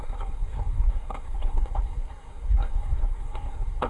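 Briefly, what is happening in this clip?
Screwdriver working the T30 Torx screws of a Jeep Wrangler JK half door's strap retainer: scattered small metal clicks and scrapes as the screws are backed out, over a low rumble.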